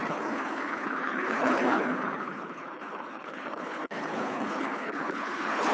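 Road traffic: cars passing by, their tyre and engine noise swelling and fading twice, about one and a half seconds in and again about five and a half seconds in.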